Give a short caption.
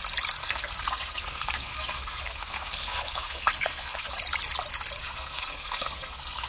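Water trickling steadily, like a small brook, with many tiny splashes over an even rushing hiss.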